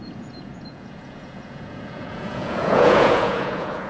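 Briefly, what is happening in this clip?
A vehicle driving past close by.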